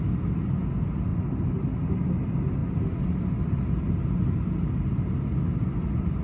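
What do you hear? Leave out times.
Steady low cabin hum of an Airbus A318 parked at the stand with its engines not yet started: the air-conditioning airflow and onboard systems, with a few faint steady tones on top.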